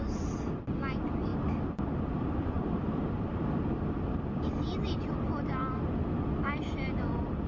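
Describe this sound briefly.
Steady road and engine rumble inside the cabin of a moving car, with a few brief snatches of voice over it.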